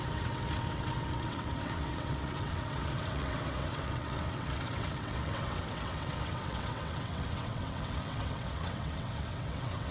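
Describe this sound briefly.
A 95 hp tractor's diesel engine running steadily under load, powering a Muthing MU-O200 flail mulcher as it shreds bracken fern and grass.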